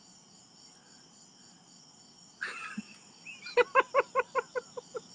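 Crickets chirping steadily in the background. About four seconds in, a quick run of about eight high-pitched 'ha' pulses of laughter stands out over them.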